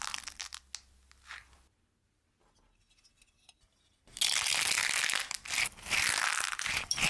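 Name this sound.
crispy slime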